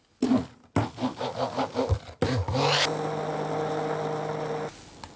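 Stick blender mixing milk in a plastic measuring jug: a few knocks and short stop-start bursts from about half a second in, then the motor runs steadily for about two seconds and cuts off.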